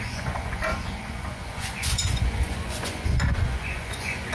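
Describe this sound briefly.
Scattered light metallic clicks and taps as a bottom bracket cup is fitted into a bicycle frame's shell and an adjustable wrench is set on it.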